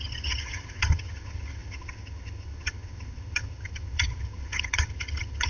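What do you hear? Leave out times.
Ice axe picks and crampon points striking and kicking into frozen waterfall ice.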